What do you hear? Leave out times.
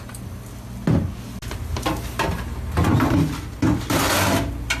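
Plastic freezer drawers and trays of a refrigerator knocking and clattering as food is handled and put away, with short bursts of packaging rustling. A steady low hum runs underneath.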